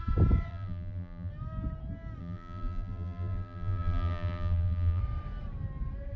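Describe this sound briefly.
Brushless electric motor and propeller of an RC foam model jet in flight, a high whine whose pitch drifts and dips with throttle.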